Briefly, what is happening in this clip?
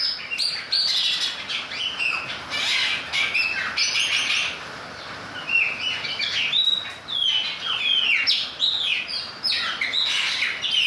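Caged chopi blackbird (graúna, Gnorimopsar chopi) singing.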